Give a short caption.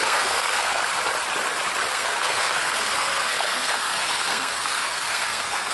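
Shallow water flowing over the calcium-carbonate rock of a small waterfall cascade, heard close up as a steady, even sound.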